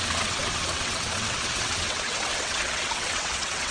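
Urn water feature running: water spilling over the rims of several urns and down their sides onto rocks and gravel, a steady even splashing.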